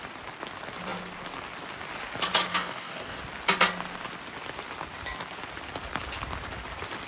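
Steady rain on tent fabric, with a few louder sharp taps.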